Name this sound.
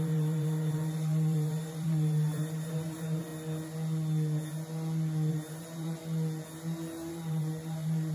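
orbital sander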